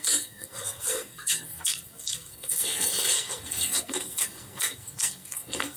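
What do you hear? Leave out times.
Close-up eating sounds: a person chewing a mouthful of rice and chicken, with irregular sharp lip smacks and wet mouth clicks, and a softer rustle of food in between.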